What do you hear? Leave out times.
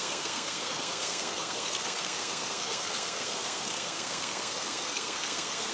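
Steady rain falling, an even hiss with no breaks.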